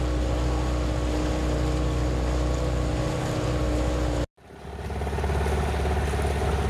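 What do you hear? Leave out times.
Dinghy outboard motor running steadily at a constant speed.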